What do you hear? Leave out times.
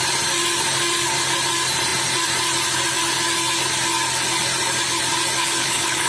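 Handheld rotary buffer with a small wire wheel running steadily at speed, a constant whine, as it grinds the rubber of a tubeless tyre's inner liner; the low grinding under the whine rises and falls a little as the wheel is pressed against the rubber. This is the buffing of the liner around the damage before a patch goes on.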